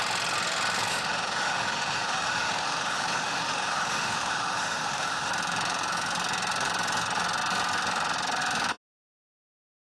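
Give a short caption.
Excavator-mounted hydraulic telescopic drill rig (Morath TBT-AK33) running, its hammer drilling a self-drilling anchor, a loud steady mechanical noise.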